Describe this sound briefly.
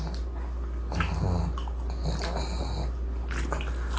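Pug chewing and smacking its lips on a sticky, chewy egg tart made with glutinous-rice flour, with many quick wet clicks; the chewy dough makes the pug slow to chew and swallow.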